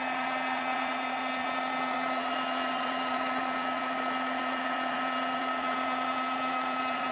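Embossing heat gun running steadily, blowing hot air to melt embossing powder on card: a loud, even rush of air with a steady motor hum.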